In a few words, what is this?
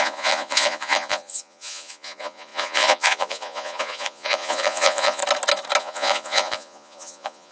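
tool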